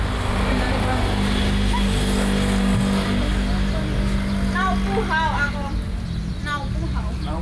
Shanjia, New Taipei City - Chat
Women workers （Work taking care of the elderly in Taiwan）from abroad chatting, Sony PCM D50 + Soundman OKM II
桃園縣 (Taoyuan County), 中華民國, June 2012